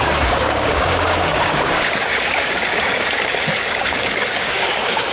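Water streaming steadily through a sluice box over its matting. Under it, a low steady hum stops about one and a half seconds in.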